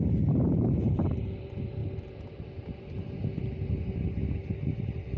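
Outdoor wind rumbling and buffeting the microphone, with a faint steady hum underneath; a louder passage at the start stops about a second in.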